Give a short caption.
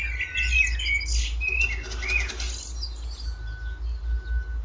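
Small wild songbirds chirping in repeated short flurries, over a steady low wind rumble on the microphone.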